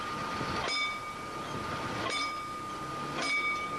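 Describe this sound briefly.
Mechanical warning bell (Läutewerk) of a level-crossing barrier ringing as the boom is lowered.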